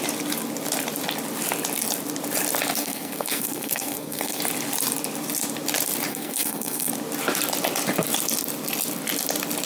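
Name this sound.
slime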